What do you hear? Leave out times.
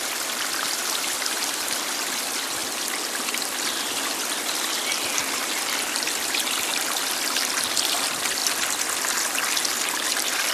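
Stream water flowing steadily over rocks, a continuous rushing trickle with fine splashing and little low rumble.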